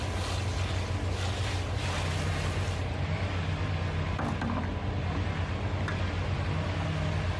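Garden hose spray nozzle spraying water into a rubber pan, a rushing hiss that stops about three seconds in. A few sharp knocks follow over a steady low hum.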